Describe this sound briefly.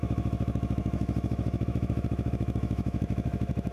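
Kawasaki Ninja 650R's parallel-twin engine running steadily at low road speed, an even rapid pulse, heard from the bike's own mount.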